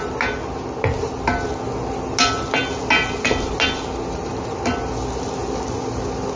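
Wooden spatula knocking and scraping against a stone-coated nonstick pot while scrambled egg fries with a soft sizzle. The knocks come irregularly, about ten in the first five seconds, each with a brief ring of the pot.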